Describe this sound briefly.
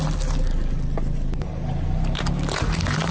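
A car's engine runs low as its tyre rolls over plastic-wrapped biscuit and chocolate-spread snack packs, crackling and crunching the wrappers and their contents.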